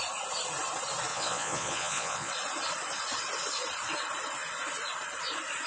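Homemade sugar-and-potassium-nitrate smoke grenade burning with a steady hiss as it pours out white smoke.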